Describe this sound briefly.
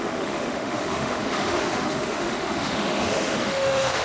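R188 subway car running at speed, heard from inside the car: a steady rumble of wheels on the rails, with a thin steady tone running over it.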